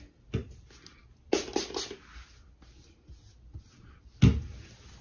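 Hands handling and twisting locs, giving a few short scratchy rustles, with one sharp thump about four seconds in, the loudest sound.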